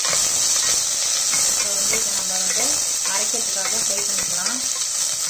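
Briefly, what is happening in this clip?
Sliced onions sizzling in hot oil in a stainless-steel pressure cooker, stirred with a wooden spatula.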